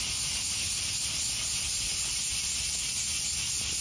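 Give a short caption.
Steady high-pitched shrilling of an insect chorus in grass, slowly fading, over a low uneven rumble.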